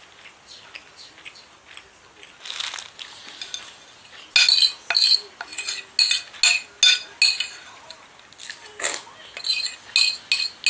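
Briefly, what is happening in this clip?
Tableware clinking.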